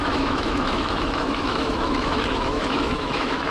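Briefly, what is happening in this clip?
Riding noise of a Mongoose Teocali e-mountain bike on a singletrack trail: steady wind on the microphone and tyre rumble.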